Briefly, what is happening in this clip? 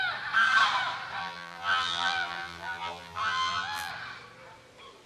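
Geese honking.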